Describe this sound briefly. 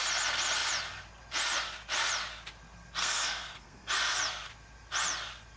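Harbor Freight electric pole saw's motor run in repeated trigger bursts, about a dozen, each spinning up to a high whine and winding down again.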